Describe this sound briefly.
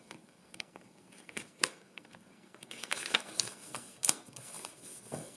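Brown kraft paper rustling and crinkling as hands fold and crease it, in irregular bursts with short quiet pauses and a few sharp clicks.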